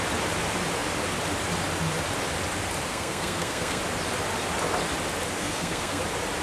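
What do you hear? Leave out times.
Steady downpour of rain, with scattered sharper taps of single drops landing close by.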